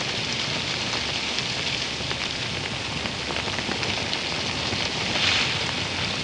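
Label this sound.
rock blast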